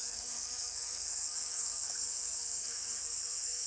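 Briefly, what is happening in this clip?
A chorus of summer cicadas droning steadily and high-pitched.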